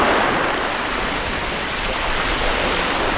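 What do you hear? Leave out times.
Ocean surf: waves breaking and washing onto the beach.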